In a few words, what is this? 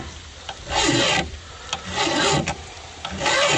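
file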